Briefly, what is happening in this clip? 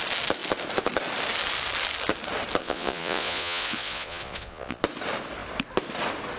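Aerial fireworks going off in rapid succession.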